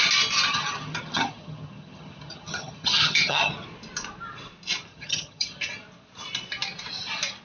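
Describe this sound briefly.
Sheet-metal parts of a laminating machine being handled and fitted by hand, clinking and knocking in a string of sharp metallic clicks.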